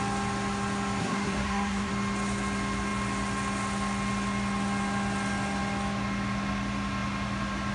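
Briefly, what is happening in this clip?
Haas UMC-750SS five-axis mill face milling with a 3-inch Kennametal Stellram shell mill, its spindle at 12,000 RPM making a steady hum while the cutter sweeps a spiral over the turning table.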